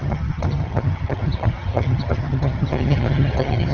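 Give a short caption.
Footsteps of a man jogging on a paved path.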